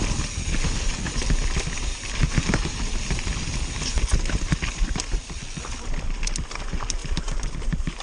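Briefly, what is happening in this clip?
Mountain bike descending rough dirt singletrack at speed: a constant clatter and rattle of the bike over rocks and ruts, with wind rumbling on the microphone.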